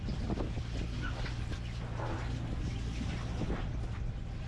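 Steady low drone of a fishing boat's machinery running, with wind buffeting the microphone.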